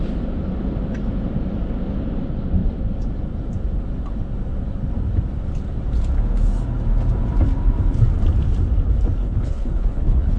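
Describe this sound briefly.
Car cabin noise while driving slowly in city traffic: a steady low rumble of engine and tyres.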